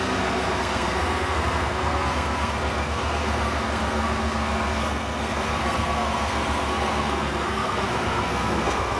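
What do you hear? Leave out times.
Pacer diesel railbus passing close at low speed, its underfloor diesel engine running with a steady droning note.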